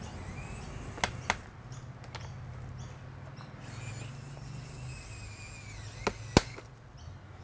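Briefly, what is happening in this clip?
Snap-fit clips of a Dell Inspiron laptop's bottom cover popping loose as the cover is pried off: a string of sharp, separate clicks, some in quick pairs.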